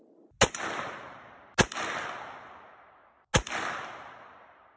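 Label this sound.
pistol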